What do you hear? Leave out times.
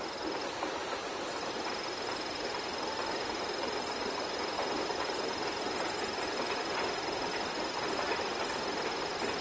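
Scenic-railroad excursion train running on the rails: a steady rolling noise of wheels and cars that grows slightly louder over the stretch, with a thin, steady high whine over it.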